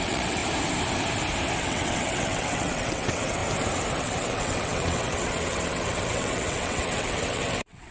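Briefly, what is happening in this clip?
Whitewater rushing down a waterfall cascade.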